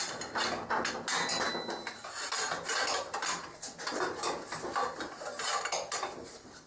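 Steel tire irons and a cheater bar clinking and scraping against each other and the wheel rim as a motorcycle tire is levered off, in irregular metallic clanks and knocks, with a louder knock near the end.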